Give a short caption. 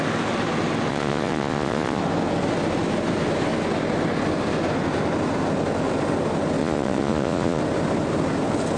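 Cummins six-cylinder turbo diesel engine of a Morbark horizontal grinder running steadily.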